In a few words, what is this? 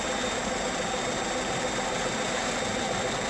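car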